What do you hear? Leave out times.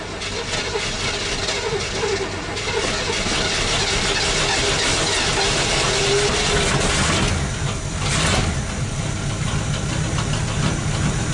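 Chevy 350 small-block V8 starting from cold after sitting about eight months.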